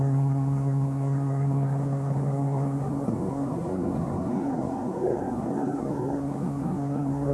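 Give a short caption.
Steady low rumble of traffic heard from above.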